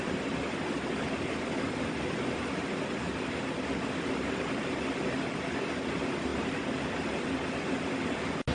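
Steady outdoor rumble and hiss. It breaks off suddenly about eight and a half seconds in and is followed by a louder, deeper rumble.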